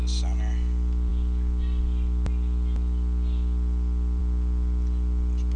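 Steady electrical mains hum with its overtones, with two sharp computer mouse clicks about half a second apart in the middle.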